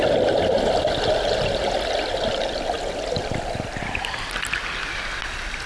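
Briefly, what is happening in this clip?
Turbulent river water rushing, heard at and below the surface, slowly fading.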